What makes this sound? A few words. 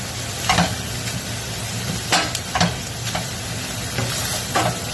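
frying pan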